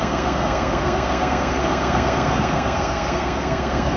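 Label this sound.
locomotive engine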